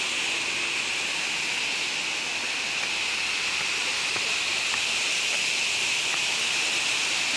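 Steady, even rush of falling water from a tall waterfall, about 105 metres high.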